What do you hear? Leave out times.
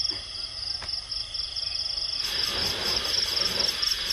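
Insect chorus trilling steadily in a fast, pulsing rhythm.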